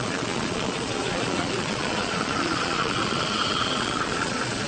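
Steady room hubbub with indistinct voices in the background. A faint high whine swells about two seconds in and fades before the end.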